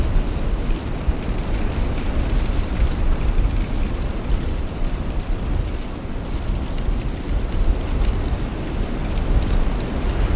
berlin: tempelhofer feld - the city, the country & me: willow tree
dry leaves of a willow (?) tree rustling in the wind
the city, the country & me: february 8, 2014
8 February, 14:10